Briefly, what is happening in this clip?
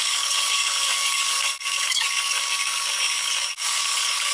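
MakerBot Replicator 2 3D printer running a print: its stepper motors whine in steady tones.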